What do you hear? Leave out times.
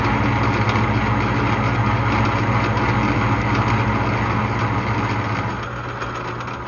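Atlas 618 bench lathe running under power during a thread-cutting pass, its motor and gear train turning steadily.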